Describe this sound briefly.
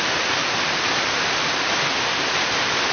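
Moramo Waterfall's tiered cascades: a loud, steady rush of water pouring over broad stepped rock ledges.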